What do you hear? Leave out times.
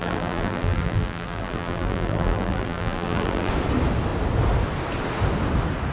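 Ocean surf washing and breaking against a rocky shoreline, with wind buffeting the microphone in a steady low rumble.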